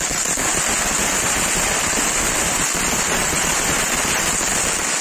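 Ground fountain firework (anar) spraying sparks with a loud, steady hiss that starts abruptly and fades near the end.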